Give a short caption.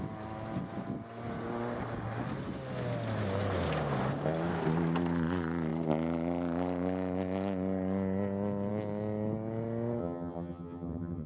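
Peugeot 107 rally car's engine at full throttle on gravel, its pitch climbing steeply through each gear and dropping at every shift or lift, over and over. It fades and swells as the car passes and comes round again.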